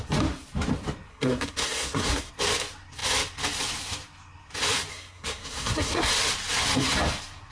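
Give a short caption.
Plastic wrapping crinkling and rustling as a granite-coated cooking pot is unwrapped by hand, with a few sharp knocks of the pot and its glass lid being handled.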